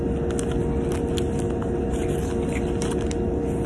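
A person biting into and chewing soft bread, faint mouth clicks, over a steady low hum.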